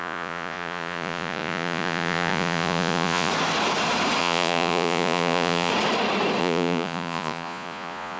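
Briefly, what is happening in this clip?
Stadler GTW 2/6 diesel railcar passing close by: its rolling noise builds.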